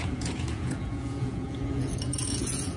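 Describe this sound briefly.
Metal bangles clinking and jingling against one another as they are handled, in a few bright clusters, over a low steady hum.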